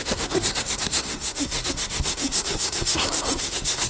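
Opinel No. 18 folding saw cutting through a lichen-covered branch in quick, even strokes, wood rasping with each pass of the blade.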